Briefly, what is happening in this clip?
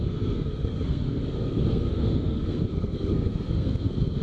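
Wind rumbling over the microphone of a camera on a moving motorcycle, mixed with the bike's engine running steadily and a steady high whine.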